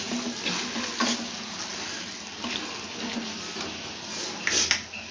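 Wooden spatula stirring soaked lentils through a wet spinach-tomato masala in an aluminium pressure cooker: soft, irregular scrapes against the pot over a low, steady hiss.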